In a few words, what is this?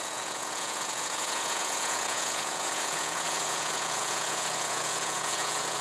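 dragster engine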